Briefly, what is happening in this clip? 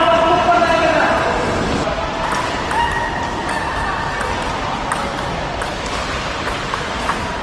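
Table tennis rally: the plastic ball clicking off rubber paddles and the tabletop in quick back-and-forth strikes, repeated through several points.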